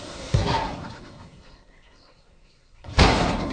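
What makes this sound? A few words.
dump trailer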